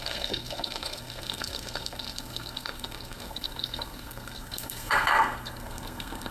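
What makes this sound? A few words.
frying eggs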